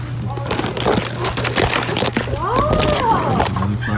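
A run of sharp crackles and clicks, loudest a little before halfway, and a child's distant drawn-out call that rises and falls near the end.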